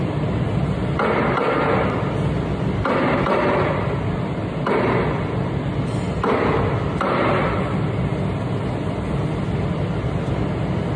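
Sharp knocks and clinks of cups and tools being handled at an espresso machine, seven in all and several in pairs, each with a short ringing tail, over a steady background hum.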